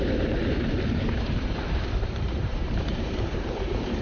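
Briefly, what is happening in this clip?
Wind rushing over the camera microphone and knobby tyres rolling over a dirt trail as a mountain bike descends at speed, a steady loud rush with a few brief knocks from bumps.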